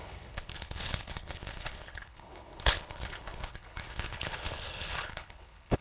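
Foil wrapper of a 2015 Bowman's Best baseball card pack crinkling and being torn open by hand, faint, with one sharp rip about three seconds in.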